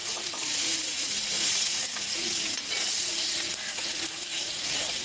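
Rohu fish steaks sizzling steadily in oil on a flat dosa griddle, while a metal spatula lifts the fried pieces off, with one sharp tap near the middle.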